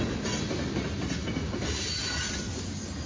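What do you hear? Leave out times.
Freight cars of a Canadian National train rolling past at close range: a steady loud rumble and clatter of steel wheels on the rails, with brief high squeals here and there.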